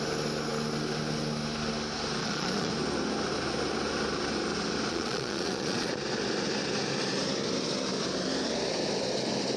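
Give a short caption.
Rescue helicopter running close by.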